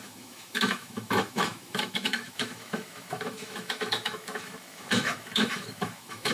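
Small brass model steam engine turned over slowly by hand at the flywheel, its crank, rods and valve gear giving irregular light clicks and ticks, a few of them louder.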